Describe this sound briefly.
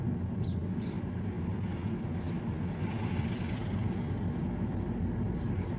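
Road and engine noise inside a moving car's cabin: a steady low rumble.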